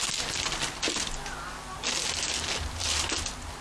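White homemade slime with foam cubes mixed in, stretched and squished in the hands close to the microphone: soft crackling and squishing in several short bursts.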